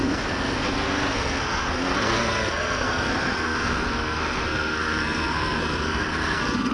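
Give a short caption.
Honda CR250 two-stroke dirt bike engine being ridden hard on a dirt motocross track, revving up and dropping off over and over as the rider works the throttle through the corners and straights. It is heard close up from a camera on the bike.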